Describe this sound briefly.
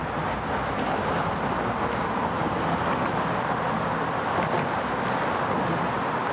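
Steady road-traffic noise, with a few faint sharp pops.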